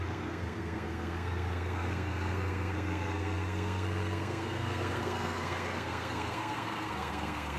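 Diesel tractor engine running hard, pulling a heavily loaded trolley with its front wheels lifted off the ground. A steady, loud low drone whose pitch shifts around six and a half seconds in.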